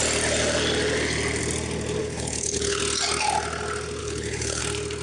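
Farm tractor's diesel engine running steadily under load while it pulls a tine cultivator with a plank leveller across the field, loudest at the start and easing off slightly.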